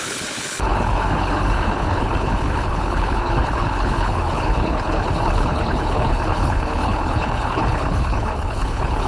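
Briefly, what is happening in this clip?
Ursus C-4011 tractor's four-cylinder diesel engine running steadily under load, heard loud and close.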